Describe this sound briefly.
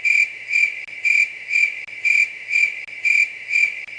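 A cricket chirping steadily.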